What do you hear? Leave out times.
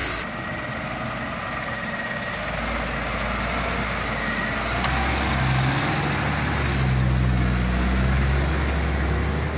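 Coach bus's diesel engine running over a general noise of the vehicle.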